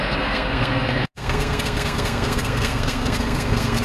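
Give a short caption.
A machine running steadily with an even, continuous drone.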